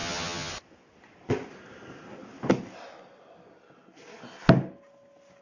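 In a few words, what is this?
static noise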